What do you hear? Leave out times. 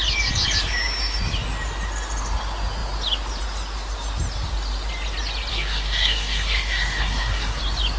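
Songbirds singing from the trees: many short chirps and rapid trills, repeating throughout.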